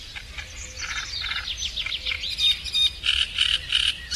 Gmina Tykocin, Poland - great reed warbler and marsh frogs soundscape ...
Kiermusy ... great reed warbler singing ... frog chorus ... sort of ... open lavalier mics either side of a furry table tennis bat used as a baffle ... warm misty morning ... raging thunderstorm the previous evening ...